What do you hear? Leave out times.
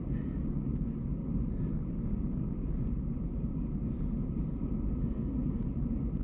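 Steady rushing wind and road noise on the microphone of a camera riding on a moving road bike, with no change in level throughout.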